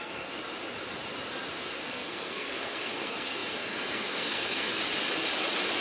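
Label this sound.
train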